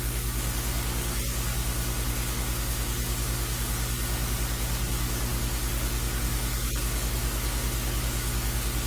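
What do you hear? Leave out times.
A steady, even hiss with a constant low electrical hum under it: recording noise that does not change through the whole stretch.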